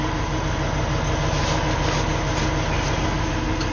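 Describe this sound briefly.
Kenworth semi truck's diesel engine idling, heard from inside the cab as a steady low hum.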